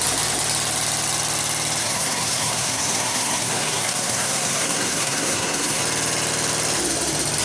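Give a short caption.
1975 Gilson Hydro 16 garden tractor's engine running steadily just after starting.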